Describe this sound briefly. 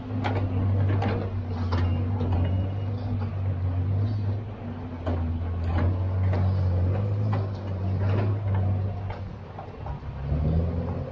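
Diesel engine of a John Deere tracked knuckleboom log loader running under hydraulic load, its pitch stepping up and down as the boom swings and the grapple works.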